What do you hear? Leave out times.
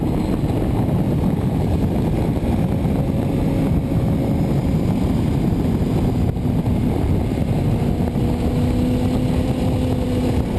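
Ducati 848 Evo's V-twin engine running hard at track speed, its note rising and falling with throttle and gear changes, under heavy wind rush on the onboard microphone.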